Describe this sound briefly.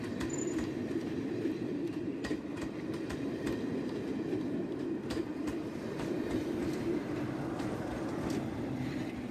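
A Class 73 electro-diesel locomotive, running on its diesel engine, hauling a train of coaches past at close range.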